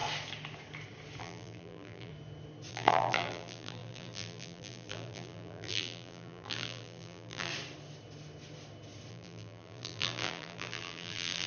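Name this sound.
trowel and soil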